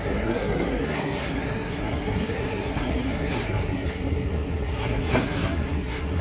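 Container freight train passing close behind Metrans electric locomotive 386 026-9: a loud steady rumble of the locomotive and wagons rolling by. Wheels clack over the rail joints a few times in the second half.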